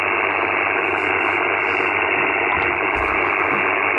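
Steady hiss of 40-metre band noise from the Icom IC-705 transceiver's speaker, receiving lower sideband on 7.198 MHz with no station on frequency. The top end of the hiss is cut off by the receive filter.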